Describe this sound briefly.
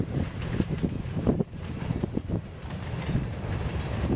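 Loaded CSX hopper cars of a freight train rolling past, their steel wheels giving a continuous rumble crossed by many irregular clacks over the rail joints.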